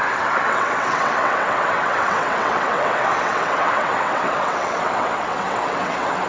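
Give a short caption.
Steady high drone of insects with repeated chirps, over the rumble of a Loram ballast-washing machine coming along the rails.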